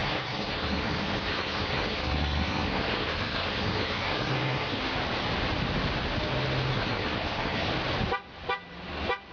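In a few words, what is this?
rain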